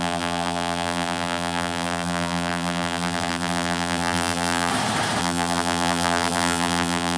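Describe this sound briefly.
Claas Tucano 320 combine harvester working through standing wheat: a steady diesel engine drone under the dense rushing of the cutting and threshing machinery.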